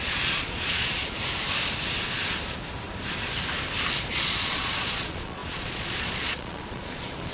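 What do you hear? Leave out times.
Clothing rustling.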